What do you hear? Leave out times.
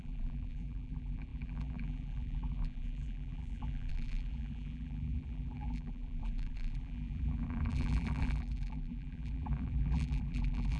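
Side-by-side UTV engine running steadily while driving over a rough dirt trail, with frequent rattles and knocks from the bouncing vehicle.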